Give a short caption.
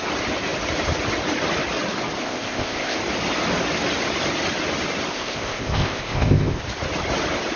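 Typhoon wind and driving rain, a steady rushing noise.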